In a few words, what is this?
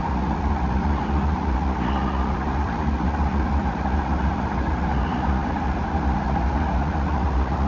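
ambient rumble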